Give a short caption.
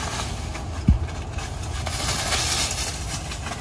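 Outdoor background noise.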